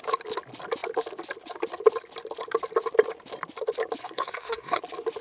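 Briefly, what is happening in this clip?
French Alpine kid goat sucking milk from a rubber bottle nipple, heard right at the bottle.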